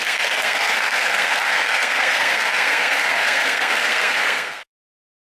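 Audience applauding steadily, cut off abruptly about four and a half seconds in.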